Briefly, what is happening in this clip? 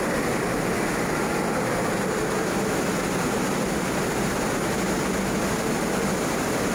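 Swollen river in flood, its floodwater rushing past and over paved ground in a loud, steady, unbroken rush. The river is in spate after a cloudburst upstream.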